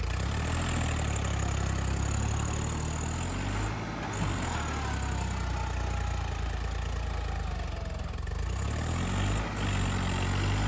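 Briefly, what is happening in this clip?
Swaraj 744 XT tractor's three-cylinder diesel engine working under load, revving up and down as it hauls a loaded trailer through deep mud.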